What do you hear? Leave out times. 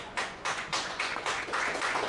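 A small audience clapping: a few scattered claps that quickly build into brief applause.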